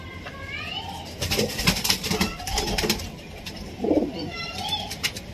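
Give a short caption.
Domestic pigeons cooing: short coos that rise and fall, repeated several times, with higher thin calls between them.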